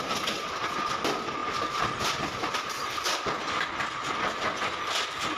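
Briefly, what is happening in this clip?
Sheet-metal workshop din from gas stove manufacture: a steady high-pitched machine whine under frequent irregular metallic clanks and clicks of machinery and stainless steel stove parts.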